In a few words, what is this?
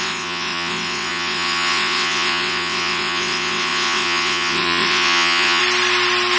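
rotary tool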